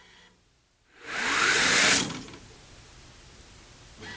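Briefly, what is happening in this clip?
Electric actuators on a lunar-mining robot whining steadily as they raise and tilt its hopper into the dumping position.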